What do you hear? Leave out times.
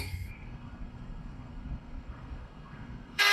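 A few light metal clinks and rattles of parts being handled.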